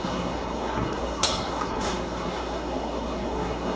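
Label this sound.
knock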